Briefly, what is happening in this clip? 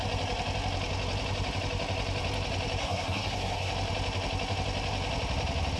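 Motorcycle engine running on the move, its pitch rising and falling with speed, over a steady rush of noise.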